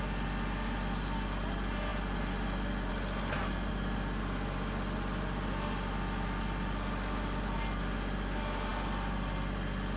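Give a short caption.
Kubota compact tractor's diesel engine running steadily close by.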